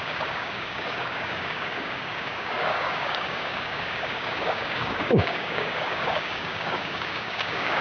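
Steady wash of shallow water lapping at a sandy shore. About five seconds in, a single short, loud sound sweeps quickly downward in pitch.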